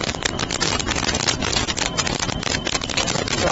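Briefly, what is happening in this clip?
Defiance Admiral 25 cabin boat running on plane, heard from inside the pilothouse: a loud steady rush of engine, water and wind, broken by many quick irregular knocks.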